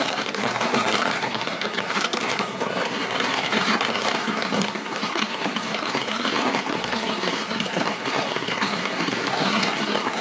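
Dense, steady crackling and fizzing of a burning pyrotechnic firework ladder, its fuses and sparks going off rapidly and continuously.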